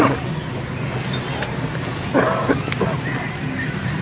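A man laughing briefly at the start, then a short voice-like call about two and a half seconds in, over a low steady murmur.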